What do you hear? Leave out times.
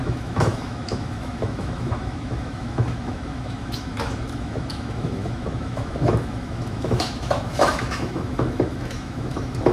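Scattered knocks and clinks of household objects over a steady low hum.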